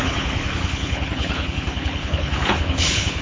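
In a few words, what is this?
diesel engine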